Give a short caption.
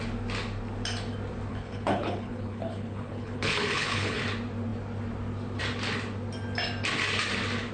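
Ice clinking and rattling against glass and metal as a bar spoon stirs ice in a long drink glass to chill it, with irregular clicks and a few louder rattles. A steady low hum runs underneath.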